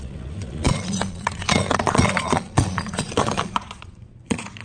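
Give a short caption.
A car running over objects and crushing them under its tyres.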